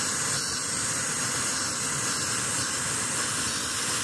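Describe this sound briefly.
Homemade turbojet built from a turbocharger with a welded steel combustion chamber, running steadily: a loud, even rushing noise with a thin high whine held at one pitch.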